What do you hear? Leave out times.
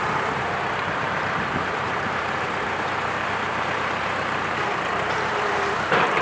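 Wooden motor cruiser's inboard engine running steadily while her propeller churns the water at the stern.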